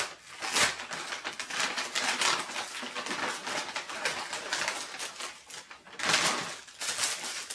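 Brown paper mailing bag rustling and crinkling as it is opened and handled by hand, with a louder stretch of crackling paper about two-thirds of the way through.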